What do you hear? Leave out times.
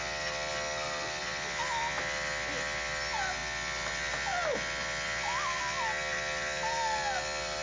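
Andis Excel 5-speed electric dog clipper running with a steady hum while it trims a Maltese's coat.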